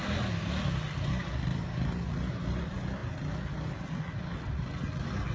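Small motorbike engine running steadily, with a low hum whose pitch wavers slightly.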